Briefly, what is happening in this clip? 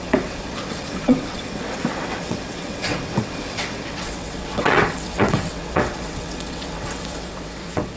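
Silicone spatula stirring and scraping thick apple cookie dough in a glass mixing bowl, with irregular clicks and knocks against the bowl's side.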